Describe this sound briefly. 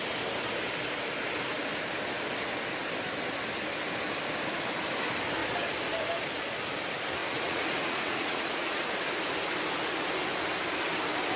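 Muddy floodwater rushing and churning down a flooded river channel: a steady, unbroken noise of fast-moving water.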